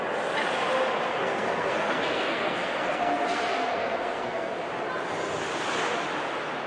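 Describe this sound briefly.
Ice hockey play in a rink: sticks and the puck clack and thud against the boards while voices shout.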